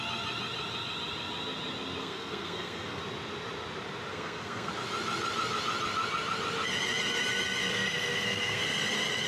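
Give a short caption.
Siemens Desiro Class 350 electric multiple unit accelerating away, its traction motors whining in several rising tones over wheel and rail noise.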